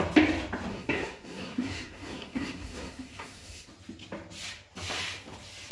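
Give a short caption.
Long thin wooden rolling pin rolling and rubbing over flatbread dough on a round wooden board, in irregular strokes.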